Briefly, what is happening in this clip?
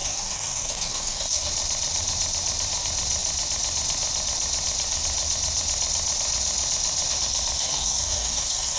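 Danni #1 model steam engine running on steam from a small horizontal boiler: a rapid, even mechanical clatter over a steady hiss.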